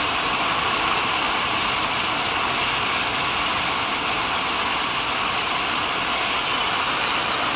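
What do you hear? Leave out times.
Steady, even outdoor background hiss with a few faint, brief high chirps.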